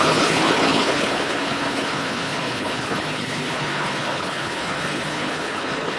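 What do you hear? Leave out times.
Jet airliners landing.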